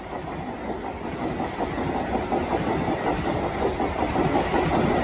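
Vande Bharat Express electric multiple-unit train passing close by at speed: wheels rolling on the rails in a dense rushing rumble that slowly grows louder.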